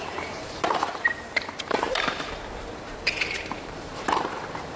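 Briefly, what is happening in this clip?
Tennis rally.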